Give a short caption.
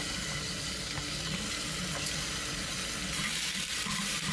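Wooden chopsticks clicking against a small pan as eggs are scrambled over high heat. After a short break, sliced onions sizzle steadily in olive oil in a frying pan while being stirred with chopsticks.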